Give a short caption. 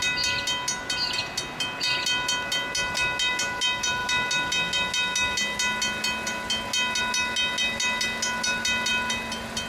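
Western Cullen Hayes mechanical level crossing bells ringing with rapid, evenly repeated strikes, sounding as the crossing's warning that a train is approaching.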